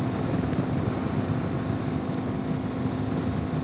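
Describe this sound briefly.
Ural sidecar motorcycle's air-cooled flat-twin engine running at a steady cruise, with heavy wind rush over the microphone.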